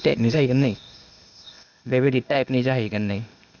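A man talking, pausing for about a second partway through, with a thin steady high-pitched tone underneath.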